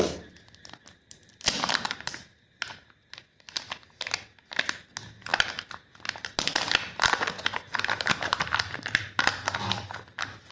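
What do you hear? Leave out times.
Plastic foil wrapper of a Kinder Joy egg crinkling and crackling as it is handled and peeled open by hand, in runs of sharp crackles broken by short pauses.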